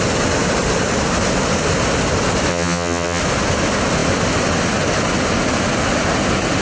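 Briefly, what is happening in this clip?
Steady rushing of white water in a mountain river gorge, an even hiss and rumble of falling and tumbling water.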